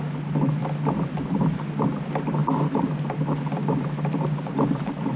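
Small water ripples lapping against a small boat's hull: light, irregular clicks and knocks over a low steady hum.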